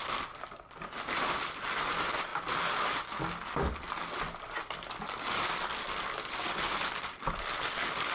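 Clear plastic bag crinkling and rustling as it is pulled up and off a sewing machine, with one sharp knock about three and a half seconds in.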